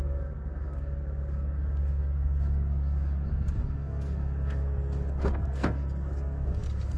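2021 Toyota Aygo's driver door being unlatched and opened: two sharp clicks a little over halfway through, over a steady low rumble.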